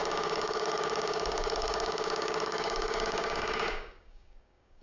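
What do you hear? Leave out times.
Pneumatic rivet gun hammering rapidly through a tape-wrapped set against a wooden bar, bending the trailing edge of an aluminium elevator skin over a wooden brake. It fires in three long runs.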